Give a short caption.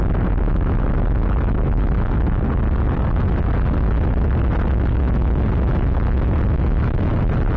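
Strong wind blasting over the microphone of the onboard camera on a flying AXN Floater Jet RC plane: a loud, distorted, steady rumble that overloads the recording.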